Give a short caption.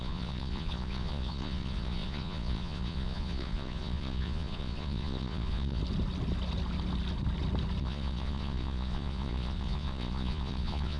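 Water trickling and splashing along a moving canoe's hull over the steady whine of a 24-volt electric trolling motor pushing the canoe.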